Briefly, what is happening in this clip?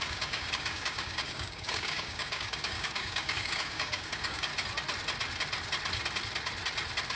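Fiat 480 tractor's three-cylinder diesel engine running steadily soon after a cold start, having stood unused for two years.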